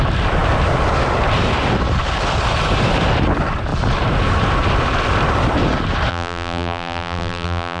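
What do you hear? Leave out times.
Wind rushing over the microphone of a skier moving at speed, with Black Crows Atris skis scraping on hard-packed groomed snow, the hiss rising and falling with each turn.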